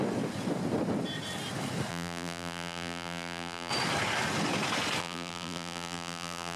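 Wind buffeting the microphone over a low, steady rumble, with a few faint short tones about a second in.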